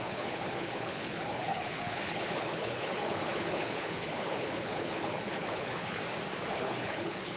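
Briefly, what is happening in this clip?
Steady rain falling, an even hiss of drops with no let-up.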